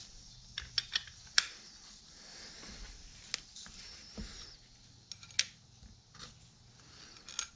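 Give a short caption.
Scattered clicks, taps and clinks of metal parts and hand tools being handled while an old Proto aluminum 3/4-inch drive ratchet is reassembled.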